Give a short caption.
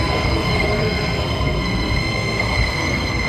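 Subway train running through a tunnel, heard from inside the car.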